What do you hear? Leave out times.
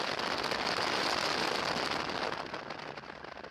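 A car driving a tight cone course, heard from a camera mounted on its outside.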